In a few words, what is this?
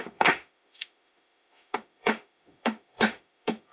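magnetic balls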